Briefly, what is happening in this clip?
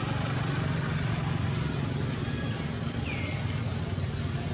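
A motor engine running steadily nearby, a low, even hum with no change in pitch. A few brief, faint high chirps sound over it.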